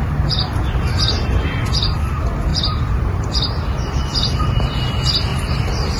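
A bird's short, high chirp repeated at an even pace, about every three-quarters of a second, over a faint low rumble.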